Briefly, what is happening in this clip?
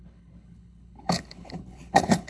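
Drawers of a small wooden jewelry box being pushed shut by hand.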